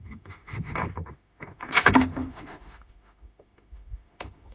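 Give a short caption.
Irregular knocks, clunks and rattles of plastic fuel and bar-oil jugs and a gas can being handled and set down on a pickup bed beside chainsaws.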